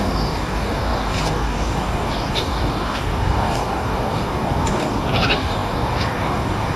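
Scattered bird chirps over a steady low outdoor background rumble.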